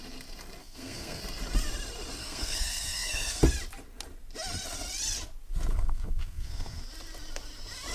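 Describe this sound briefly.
Traxxas TRX-4M micro RC rock crawler climbing foam rocks.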